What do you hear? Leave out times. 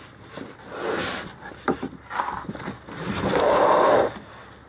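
Cardboard box and styrofoam packing scraping and rustling in irregular bursts as a boxed trolling motor is slid out.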